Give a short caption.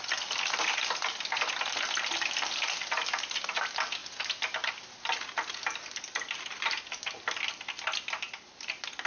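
Battered black locust ('acacia') flower clusters deep-frying in hot oil.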